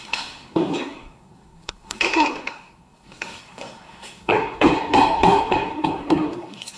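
A piston being tapped down with a mallet through a ring compressor into a cylinder bore of a Toyota 2JZ engine block. A few separate taps come first, then a quick run of light taps, about five a second, in the second half.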